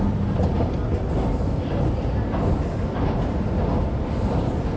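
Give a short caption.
Steady rumble of city street traffic mixed with a running escalator.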